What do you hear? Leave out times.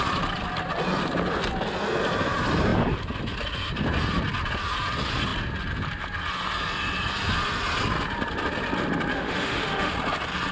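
Surron Ultra Bee electric dirt bike ridden over a leaf-covered dirt trail.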